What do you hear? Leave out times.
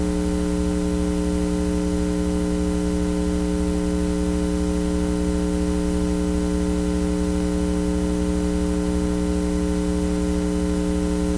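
Steady electrical hum: several fixed tones over a faint hiss, unchanging, with no other sound.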